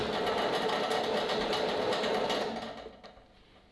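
Workshop vehicle lift's electric motor running steadily, starting suddenly and cutting out after about two and a half seconds.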